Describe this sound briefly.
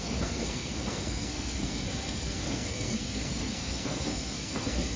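Heritage passenger train of coaching stock rolling slowly past close by.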